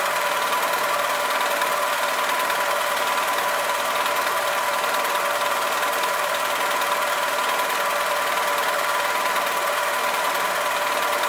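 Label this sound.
milling machine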